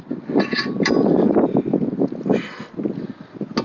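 Metal clinks and knocks from a bench vise and a length of copper tube being handled and reset in the vise jaws: a quick cluster of them with one sharp ringing clink in the first second and a half, then quieter handling and a single click near the end.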